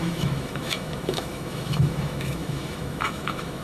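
Light clicks and taps from cardstock embellishments and foam adhesive squares being handled on a craft mat: a few short ticks, the sharpest about a second in and a soft thump about two seconds in, over faint room tone.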